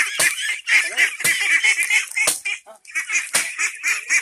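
A flock of young ducks peeping and chattering constantly as they are herded along, many short high calls overlapping. A sharp tap or knock comes about once a second.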